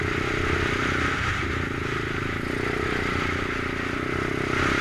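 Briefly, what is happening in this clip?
Single-cylinder four-stroke 125cc Lifan engine of a Stomp pit bike running at fairly steady revs under way, the new engine being run in.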